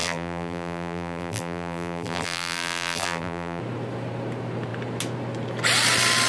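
A 1990s Makita 9.6 V cordless drill running on a 12 V Milwaukee M12 lithium-ion pack, triggered in short runs. A run ends just after the start, a second lasts under a second about two seconds in, and a third starts near the end. Each time the motor whine rises to speed and falls away when the trigger is released, with two small clicks in the pauses.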